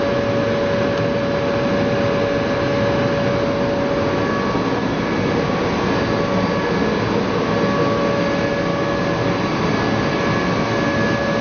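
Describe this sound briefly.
Atlas Copco GX11 15 hp rotary screw air compressor running steadily just after start-up and building tank pressure, a steady whine over a constant rush of noise.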